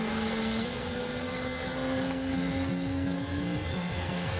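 Propeller aircraft engine running loud, with a throbbing low beat under a drawn-out note that climbs slowly in pitch and drops out about four seconds in.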